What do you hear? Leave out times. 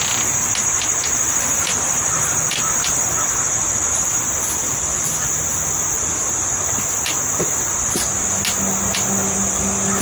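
Steady high-pitched chorus of insects, with a few sharp clicks scattered through it.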